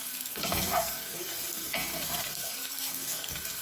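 Wooden spatula stirring and scraping fried rice around a hot karahi, over a steady frying sizzle, with scattered scrapes and a sharp tap about two seconds in.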